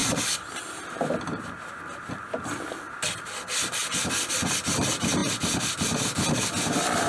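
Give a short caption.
Hand file rasping along the edge of a clamped high-carbon steel knife blade, first in separate slow strokes.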